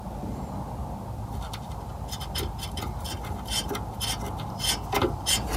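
Felt-tip marker making light marks on a sheet-metal panel: a run of faint, quick scratches from about one and a half seconds in, over a low steady hum.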